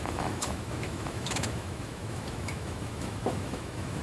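A handful of faint, irregular small clicks as metal quick-connect wire terminals are handled and pushed onto the tabs of a replacement on/off switch.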